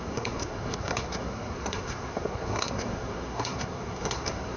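Kitchen scissors snipping slits into soft raw bread dough: about six faint, sharp snips at a steady pace of more than one a second.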